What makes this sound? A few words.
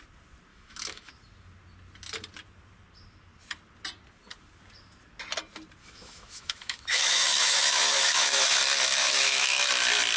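power tool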